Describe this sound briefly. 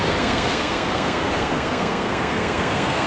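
Whitewater rapids rushing and splashing around a kayak, heard up close from a boat-mounted action camera with water buffeting the microphone.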